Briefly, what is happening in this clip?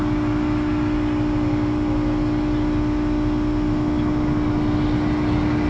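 Steady electrical hum of the signal equipment in a railroad grade crossing case, with one strong steady tone and a faint low rumble.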